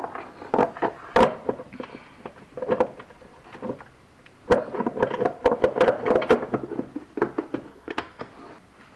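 Irregular knocks and clatter of tools and parts being handled, some strikes ringing briefly. The sounds come in two busy spells, the first about half a second in and a longer one from about four and a half seconds in.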